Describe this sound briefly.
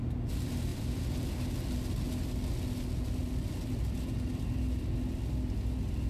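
Inside the cabin of a Toyota Kijang LGX cruising on a highway in heavy rain: a steady engine and road drone with a low hum under an even hiss of rain and spray.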